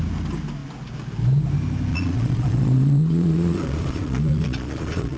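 Toyota Land Cruiser engine revving up and falling back several times as the 4x4 crawls over dirt mounds on an off-road course. The strongest rise comes just under one and a half seconds in.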